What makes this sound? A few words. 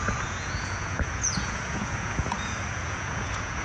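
rain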